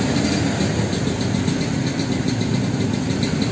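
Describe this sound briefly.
Vehicle engine idling steadily close by, a low even rumble.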